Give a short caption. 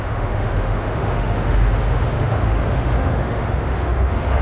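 City ambience.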